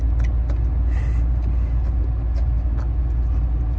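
Steady low rumble of a car, heard from inside the cabin, with a few faint clicks and a brief hiss about a second in.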